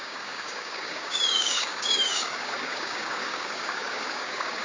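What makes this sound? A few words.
stream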